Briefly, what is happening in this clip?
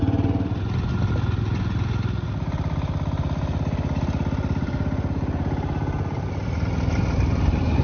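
1968 Cub Cadet 125 garden tractor's single-cylinder Kohler engine running steadily while the tractor drives, hauling branches.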